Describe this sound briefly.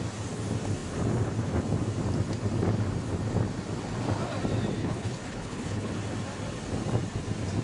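Tour bus driving through city traffic.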